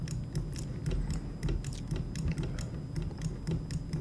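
Light, irregular clicking of a computer mouse and keyboard, several clicks a second, over a faint steady hum.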